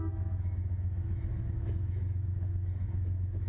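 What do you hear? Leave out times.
Amtrak P42DC diesel locomotive's multi-chime air horn sounding a salute in a series of blasts as the train approaches.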